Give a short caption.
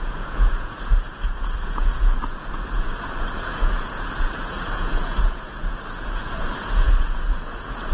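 Fast river rapids rushing past close by, a steady churning of white water, with gusts of wind buffeting the microphone.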